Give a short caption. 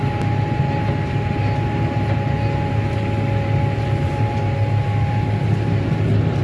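Claas Arion 440 tractor's diesel engine running under steady load, heard from inside the cab. A low, even drone with a thin steady whine over it that drops out a few times.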